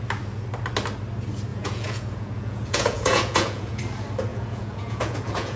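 Kitchen clatter: scattered clinks and knocks of stainless-steel trays and utensils, busiest a little past the middle, over a steady low hum of the kitchen's ventilation.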